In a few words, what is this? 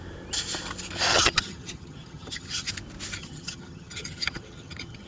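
camera handling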